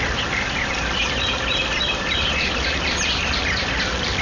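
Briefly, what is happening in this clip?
Water trickling steadily over a small stacked-rock waterfall, with songbirds singing over it; a fast series of high repeated notes comes several times.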